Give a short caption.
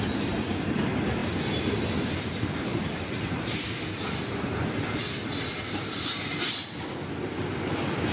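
Freight train of container wagons rolling past with a steady rumble.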